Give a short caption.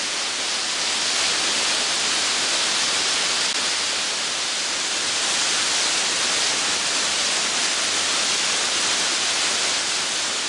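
Waterfall rushing.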